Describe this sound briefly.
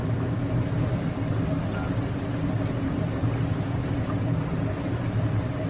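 Tour boat's motor running steadily, a low hum that holds one pitch over a constant wash of noise.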